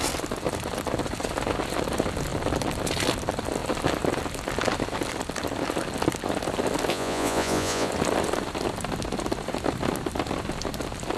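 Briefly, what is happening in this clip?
Heavy rain falling steadily, a dense hiss with many small drop ticks.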